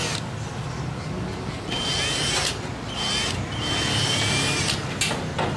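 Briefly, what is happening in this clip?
Sharp metal clicks and clanks from a rusty steel amplifier case being handled as its panels are taken off, over a steady low hum.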